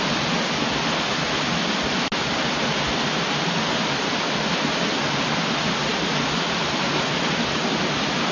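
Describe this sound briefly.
Minoo Falls, a tall waterfall plunging into its pool, making a steady, unbroken rush of falling water.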